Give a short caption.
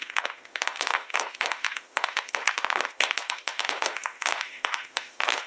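Spruce boughs rustling and crackling as they are handled and laid over a stick tripod frame, with irregular sharp snaps of needles and twigs.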